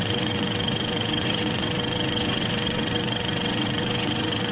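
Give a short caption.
A steady mechanical whirr with fast, fine clicking.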